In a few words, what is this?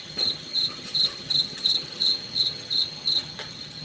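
cricket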